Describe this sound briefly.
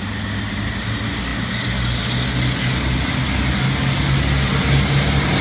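Class 52 'Western' diesel-hydraulic locomotive with twin Maybach engines, working hard as it approaches at speed.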